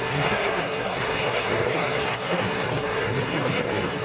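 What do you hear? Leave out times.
Twin-engine jet airliner taking off and climbing away, its jet engines at takeoff thrust.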